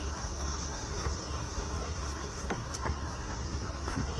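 Steady high buzzing of insects over a low rumble, with a few faint clicks as a motor-mount bolt is threaded by hand.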